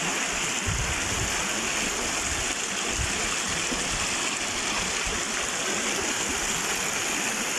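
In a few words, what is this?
waterfall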